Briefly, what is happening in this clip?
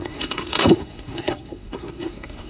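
Cardboard shipping box being pried and torn open by hand.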